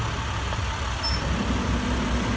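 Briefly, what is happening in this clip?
Large diesel truck and heavy-equipment engines idling in a string of short shots.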